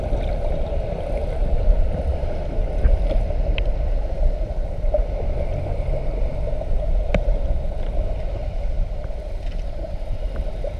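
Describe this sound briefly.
Muffled underwater sound picked up by a camera just below the surface: a steady low rumble with a constant hum, scattered faint clicks, and the churning of swimmers kicking at the surface.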